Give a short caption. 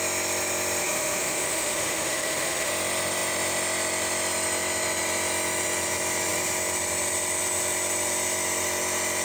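A small motor-driven machine running steadily, a high whine with many unchanging tones over a hiss.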